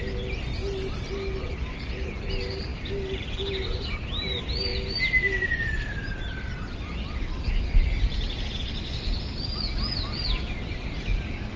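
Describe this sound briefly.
Birdsong ambience: several small birds chirping in short arched notes, with a few falling whistles, over a steady low background rumble.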